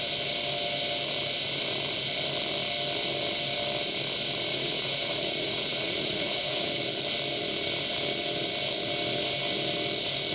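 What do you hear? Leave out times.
Seagate ST9145AG two-platter hard drive running the hdmotion seek test: the head actuator seeks continuously, chattering and buzzing over the steady high whine of the spindle.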